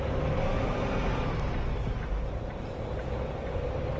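Peterbilt 579 semi truck driving, a steady low engine and road rumble heard from outside the cab.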